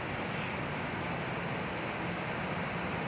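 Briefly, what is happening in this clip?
Steady rushing background noise at a constant level, with no distinct events.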